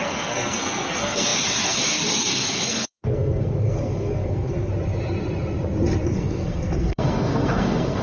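A coach bus in a parking lot with a loud hiss starting about one and a half seconds in. Then the steady low rumble of the bus's engine and road noise heard from inside the cabin. Near the end this gives way to the quieter hum of an indoor hall.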